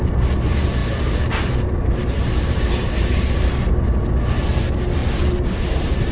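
Steady low rumble of background room noise in an office-building lobby, with a faint hum and no distinct events.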